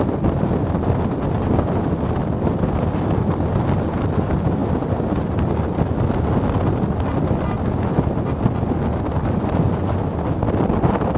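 Steady wind rushing over the microphone of a camera on a car moving at about 45 km/h, with a low road and engine rumble underneath.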